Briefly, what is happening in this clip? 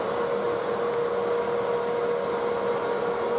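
British Rail Class 92 electric locomotive running, giving a steady electric hum with one constant pitched tone over the noise of its equipment, unchanging throughout.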